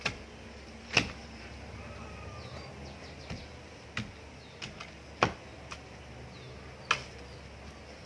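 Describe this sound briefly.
A long-handled garden hoe chopping into soil.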